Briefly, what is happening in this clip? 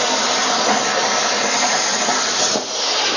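Plasma cutting torch on a CNC plasma table cutting 14-gauge steel: a loud, steady hiss of the arc and its compressed air.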